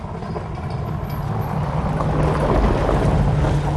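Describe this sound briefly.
A motor vehicle driving past.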